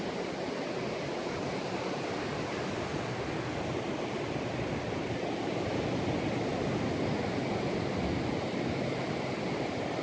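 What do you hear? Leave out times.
Ocean surf breaking and washing over a rocky reef shore, a steady rushing noise that swells gently now and then.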